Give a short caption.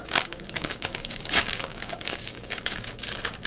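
Silver foil wrapper of a Panini Spectra basketball card pack crinkling and tearing as it is opened by hand.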